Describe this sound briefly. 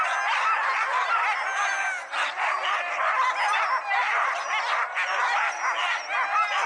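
Many Alaskan huskies in sled-team harness barking, yelping and howling together in a loud, dense chorus, the excited din of sled dogs hooked up before a run.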